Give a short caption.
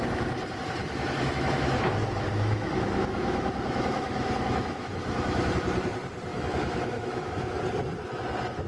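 A JSW Nikko BH45 tracked excavator's engine runs continuously while the boom and bucket are worked, its level rising and falling as the machine is loaded.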